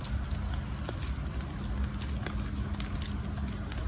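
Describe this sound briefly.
Foam at the foot of a tree trunk crackling faintly as its bubbles pop, heard as scattered small ticks and pops over a low steady rumble.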